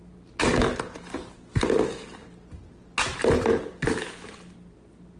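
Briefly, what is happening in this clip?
Plastic flower pot knocked and scraped on a granite countertop: a handful of short knocks at uneven gaps.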